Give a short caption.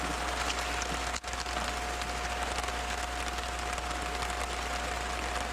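Steady rain falling, an even hiss with no letup, with a thin steady tone and a low hum running underneath.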